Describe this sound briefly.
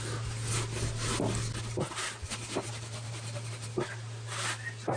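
Wooden rolling pin rolling dough thin on a wooden pastry board: soft rubbing strokes broken by about eight sharp wooden knocks. A steady low hum runs underneath.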